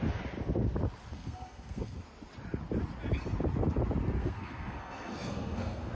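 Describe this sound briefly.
Wind buffeting a phone microphone beside a road, with traffic passing.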